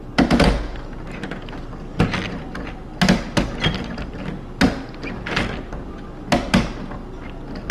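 Plastic parts of a VEX Robotics ball machine clacking as it is worked: irregular sharp knocks, often in close pairs, about one a second.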